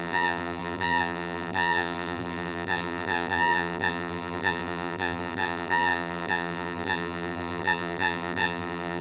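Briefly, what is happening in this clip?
Yellow rubber squeaky toy squeaking again and again as a puppy chews it: dozens of short squeaks in quick, irregular runs with brief pauses between.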